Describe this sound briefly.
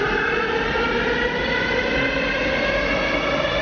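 Siemens Inspiro metro train's traction motors whining as it pulls away, a set of tones rising steadily in pitch as the train accelerates, over the rumble of the wheels.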